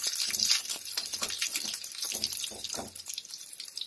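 Sliced shallots, curry leaves and dried red chillies sizzling in hot oil in a small metal seasoning pan: a tempering being fried. A metal spoon scrapes and clicks against the pan again and again as it is stirred.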